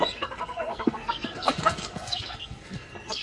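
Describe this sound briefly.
Newly hatched turkey poults peeping in many short, high chirps, with low clucks from the turkey hen standing over them.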